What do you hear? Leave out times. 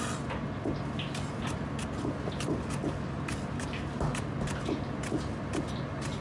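Chinese cleaver knocking and tapping on a plastic cutting board while long onion is cut on the bias and the pieces are handled, irregular knocks and clicks with two louder ones, over a steady low hum.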